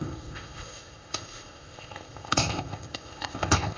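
Raw pumpkin cubes pushed off a plate by hand and dropping into a steel pot, giving a few short clatters: one at the start, one about two and a half seconds in and one near the end.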